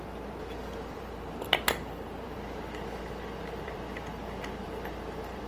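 Two sharp clicks about a fifth of a second apart, roughly two seconds in, then a few faint ticks, over a low steady hum: small hard parts being handled as a wheel is refitted to an RC monster truck's hub.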